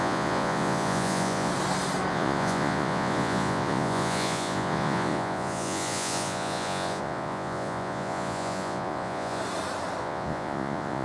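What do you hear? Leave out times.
Diesel shunting locomotive's engine running steadily under load as it moves coupled steam locomotives through the yard.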